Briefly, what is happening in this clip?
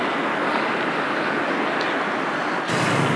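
Steady outdoor background noise, an even rushing haze with no distinct events.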